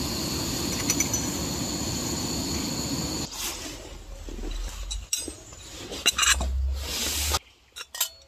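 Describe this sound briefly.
Portable gas canister stove burning under a metal pot of coffee: a steady hiss with a low rumble.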